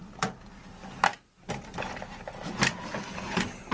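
A metal tool chest being handled as its lower drawer is opened: about four sharp clicks and knocks with tools rattling between them.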